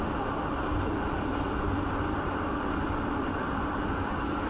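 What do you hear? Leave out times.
MTR M-train, a Metro-Cammell electric multiple unit, running through an underground tunnel: a loud, steady rumble of wheels on rail and running gear, with the tunnel's roar, heard from inside the car.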